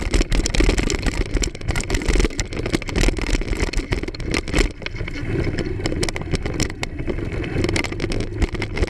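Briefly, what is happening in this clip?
Moped engine running as it is ridden over a bumpy dirt track, heard from on the bike, with frequent short knocks and rattles.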